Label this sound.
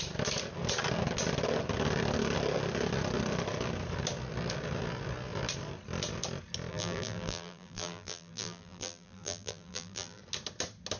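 spinning top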